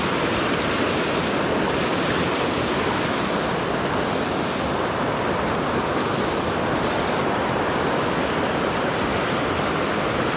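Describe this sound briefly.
Steady rushing of a fast river running over riffles close to the microphone, an even noise that does not change.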